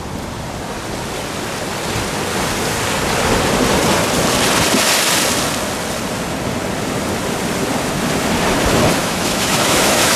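Sea waves surging over a rocky shore and into a blowhole, the rushing water swelling about three and a half seconds in and again near the end. Near the end the blowhole sends up a jet of spray with a thud and a hiss.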